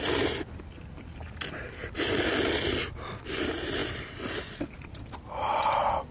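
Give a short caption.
Noodles being slurped up from a pot of crab broth: three long slurps and a shorter one.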